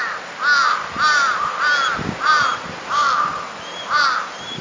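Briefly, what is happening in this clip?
A crow cawing.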